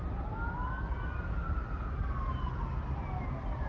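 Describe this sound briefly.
Emergency vehicle siren wailing.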